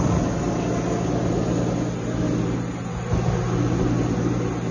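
A steady low hum with an even hiss over it, from a running kitchen fan or appliance, with no distinct knocks or taps.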